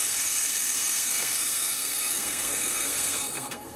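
Loud, steady hiss of compressed air from the Alstom Coradia ETR425 electric train's pneumatic system, starting abruptly and cutting off after about three and a half seconds, followed by a couple of sharp clicks.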